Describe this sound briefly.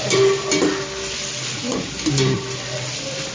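Sliced onions and whole spices sizzling in hot oil in a stainless steel pot as they are stirred and tossed with a metal slotted spoon.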